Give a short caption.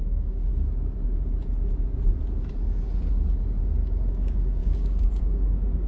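Steady low rumble of a Hyundai car on the move, heard from inside the cabin: engine and road noise while driving through town.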